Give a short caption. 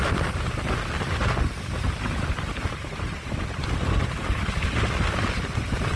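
Strong gusty wind buffeting the microphone with a constant low rumble, over the wash of heavy storm surf breaking on the beach.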